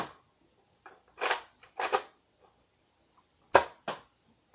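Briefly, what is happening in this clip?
A Nerf Recon Mark II spring-powered dart blaster being primed and fired over and over.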